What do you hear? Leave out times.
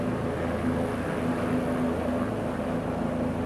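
Helicopter engine and rotor running steadily at close range as the helicopter lifts off.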